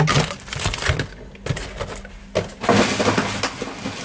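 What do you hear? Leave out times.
Plastic wrapping on trading-card boxes and packs crinkling and tearing in irregular bursts, over a faint steady hum.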